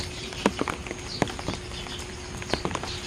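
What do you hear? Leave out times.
Rain dripping from the eaves of a thatched roof onto wet ground and stones.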